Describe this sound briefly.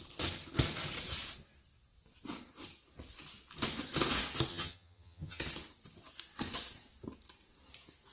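Clear packing tape being cut with a small folding blade and peeled off a cardboard shipping box, giving irregular bursts of scraping and ripping, with the cardboard rustling as the box is handled.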